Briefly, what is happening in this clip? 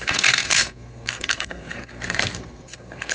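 Close-up unboxing handling sounds: plastic packaging and film being torn and crinkled in bursts, with scattered sharp clicks and taps from a phone and its clear plastic case being handled.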